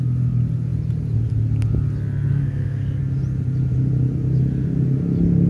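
A steady low engine drone, with a couple of faint clicks about one and a half seconds in and near the end.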